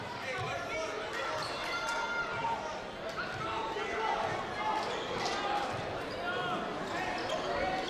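Basketball dribbled on a hardwood gym floor, thudding repeatedly, with short high squeaks from the court and voices from players and the crowd.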